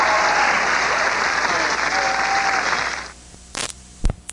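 Studio audience applauding, with a few faint held tones over it. The applause cuts off abruptly about three seconds in, leaving a low hiss broken by three loud, sharp pops as the videotape recording breaks up into static.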